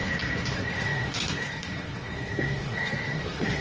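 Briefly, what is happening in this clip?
Diesel engine of heavy demolition equipment running.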